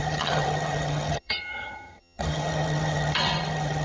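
A steady low electrical hum, broken about one and a half seconds in by a brief silence that holds a single bell-like ding fading out, after which the hum returns.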